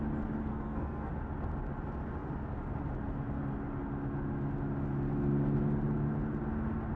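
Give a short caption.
Classic Mini's engine and road noise heard from inside the cabin while cruising.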